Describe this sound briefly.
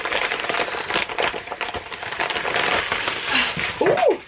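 A plastic mailing bag being rustled and crinkled as a parcel is opened and unpacked, with dense crackling and small clicks.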